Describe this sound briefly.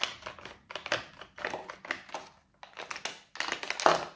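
A plastic baby-food squeeze pouch crinkling as a baby handles it.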